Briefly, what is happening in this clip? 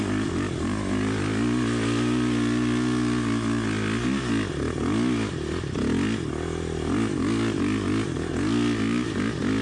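Honda TRX450R sport quad's single-cylinder four-stroke engine being ridden.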